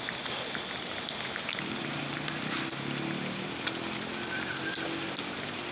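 Chopsticks clicking against a bowl and food several times during eating, the sharpest clicks about 2.5 and 4.5 seconds in. A faint high, pulsing chirr runs underneath, and a low hum sounds through the middle.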